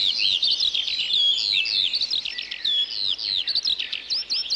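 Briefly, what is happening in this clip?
Several songbirds singing at once, a dense chorus of quick high chirps and trills that runs on without a break.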